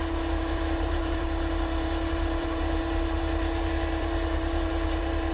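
Skid loader running steadily, heard from inside the cab: an even low rumble with a constant whine over it.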